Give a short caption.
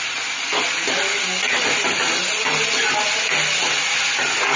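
Chopped onion frying in oil and butter, sizzling steadily in an aluminium kadhai.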